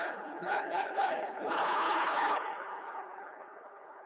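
A group of young men shouting together in a huddle, a team cheer with several sharp accents. It cuts off abruptly about two and a half seconds in, leaving a long echoing tail that slowly fades.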